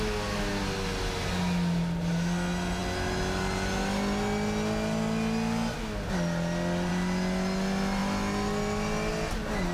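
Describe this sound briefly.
Classic Mini race car's engine heard from inside the cabin, pulling hard through the gears.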